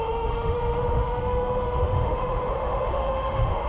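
Mountain bike riding on asphalt: a steady whine that rises slowly in pitch as it gathers speed, over low wind rumble on the microphone.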